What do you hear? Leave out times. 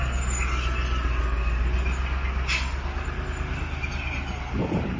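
Daewoo dump truck's diesel engine running as the truck drives on a dirt road.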